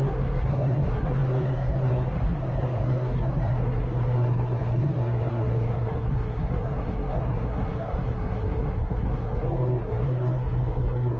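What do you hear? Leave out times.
2022 Mazda MX-5 Miata's 2.0-litre four-cylinder engine running at steady cruising revs, with tyre and wind noise.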